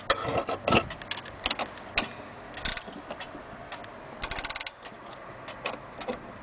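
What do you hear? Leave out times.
Antique Vienna regulator wall clock ticking.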